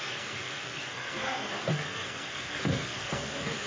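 Chicken pieces sizzling in oil in a frying pan while a wooden spatula stirs them, with a few knocks and scrapes of the spatula against the pan, the loudest a little under three seconds in.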